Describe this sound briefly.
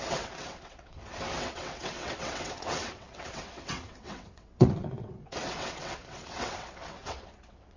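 Thin plastic carrier bag crinkling and rustling as it is handled around a plant pot of soil.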